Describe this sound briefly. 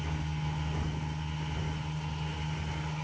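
1968 Evinrude 18 hp two-cylinder two-stroke outboard running steadily under way at a constant speed, its freshly rebuilt gearcase driving the boat. The pitch holds steady throughout.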